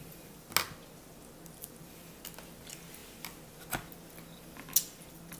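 Fork clicking and scraping against a plastic takeout salad container, with soft chewing between. There are a few sharp clicks, the loudest about a second in and others near four and five seconds.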